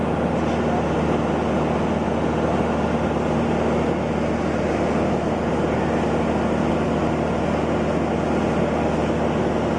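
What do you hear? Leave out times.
Steady drone of a light propeller airplane's engine and propeller heard inside the cabin in level flight, a constant low hum with several unchanging tones and no change in power.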